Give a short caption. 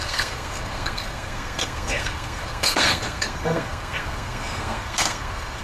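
Small metal washers and bolts clicking as they are handled and set down on a wooden desk.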